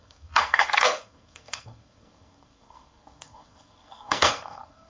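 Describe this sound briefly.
Small plastic objects being handled and set down: short clicks, rattles and clatters in irregular groups.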